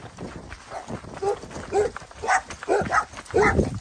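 Dogs barking, a run of short barks about two a second that grow louder toward the end.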